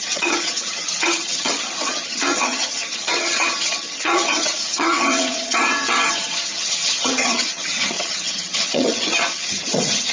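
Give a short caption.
A steel spoon scraping and knocking against a steel plate and the rim of a steel mixer-grinder jar as a soft fried masala mixture is scraped into the jar, many irregular knocks, some with a short metallic ring, over a steady faint hiss.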